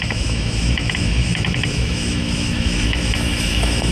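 Cricket chirping: short pulsed chirps of two to four quick clicks, repeating every half second to a second, over a faint steady background hum.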